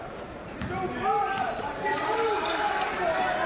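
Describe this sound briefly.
Basketball bouncing on a hardwood gym floor amid a crowd of many voices talking and shouting, echoing in a large gymnasium.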